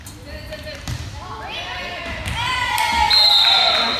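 Volleyball being played in a gym: a few sharp ball hits, then players and spectators shouting and cheering. The voices build to a loud, high-pitched cheer near the end as the point ends.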